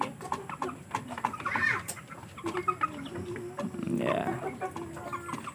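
Young Aseel chickens, about two months old, clucking in short low calls while they forage, with a louder, harsher call a little past three and a half seconds in. Scattered small ticks run through it.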